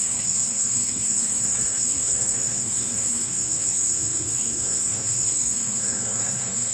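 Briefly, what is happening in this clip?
Steady high-pitched chorus of insects, typical of crickets, trilling without a break.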